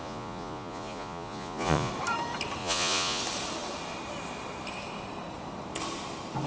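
Badminton rally in an echoing hall: a few sharp racket strikes on the shuttlecock, the loudest about two and a half seconds in, with short squeaks of shoes on the court floor.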